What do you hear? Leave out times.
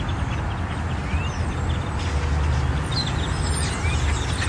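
Steady low traffic rumble from a parking lot.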